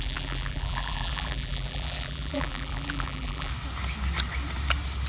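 Snake pieces frying in a wok over a wood fire: a faint sizzle with several sharp clicks scattered through, as a spatula stirs the meat against the pan.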